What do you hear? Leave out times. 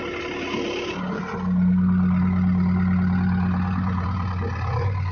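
JCB 3DX backhoe loader's diesel engine running steadily.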